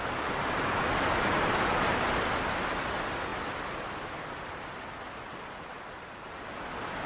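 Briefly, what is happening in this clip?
Small ocean waves breaking and washing up a pebble beach: the surf swells to a peak, eases off.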